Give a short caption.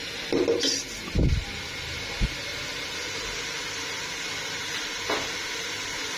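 Onion-tomato masala frying in oil in a pan, a steady sizzle, cooked to the stage where the oil has separated out on top.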